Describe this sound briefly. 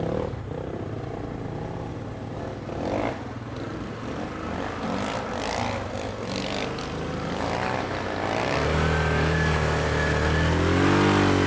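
Yamaha Grizzly ATV's single-cylinder engine idling quietly.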